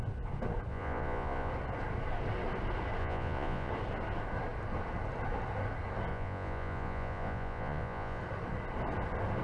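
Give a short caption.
Inside a JR 681 series limited express electric train running at speed: a steady low rumble and rushing of wheels on rails.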